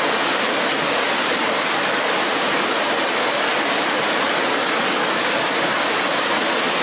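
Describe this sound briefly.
Shallow mountain stream rushing steadily over a stony bed and a small riffle, an even hiss of running water.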